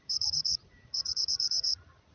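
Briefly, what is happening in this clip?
Crickets chirping in irregular bursts of high, rapidly pulsed trills, most of them short.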